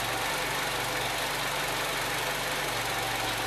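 Nissan car engine idling steadily under the open hood.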